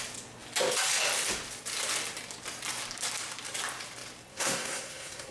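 Plastic bag crinkling and rustling as it is handled and opened, with the loudest rustles about half a second in and again near four and a half seconds in.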